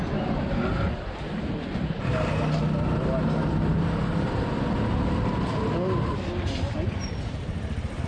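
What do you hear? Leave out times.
Roadside street ambience: motor traffic going by under a continuous low rumble, with people talking in the background.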